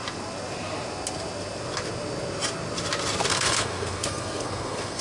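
Scattered light clicks and small rattles of a Phillips screwdriver working small screws out of a hard drive enclosure, with a brief flurry of clicks about three and a half seconds in.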